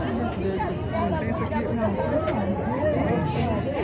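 Several people talking at once in the background: the chatter of a small crowd of visitors, no single voice standing out.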